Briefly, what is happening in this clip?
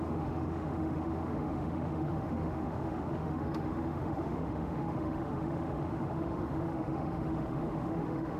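Boeing 737-800's CFM56-7B engines at climb power heard inside the cabin: a steady rushing drone with the buzzsaw tone of the engine fan, several humming tones held at an even pitch.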